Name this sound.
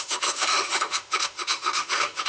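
scraping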